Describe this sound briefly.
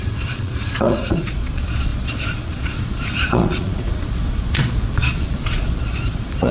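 Wooden rolling pin and hands working stuffed dough on a countertop: scattered sharp clicks and knocks at irregular moments as the pin is set down and rolled, over a low steady background hum.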